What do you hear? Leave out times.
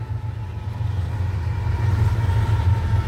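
Diesel freight locomotive's horn sounding for a grade crossing.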